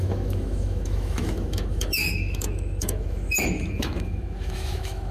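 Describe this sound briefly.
Steady low drone of the truck's 6.6 L turbo-diesel V8 idling.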